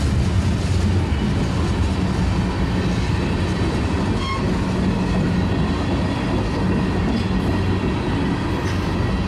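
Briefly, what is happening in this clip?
Freight train's tank cars and covered hopper cars rolling past: a steady, loud rumble of steel wheels on rail, with clicking over the rail joints and occasional sharp clanks.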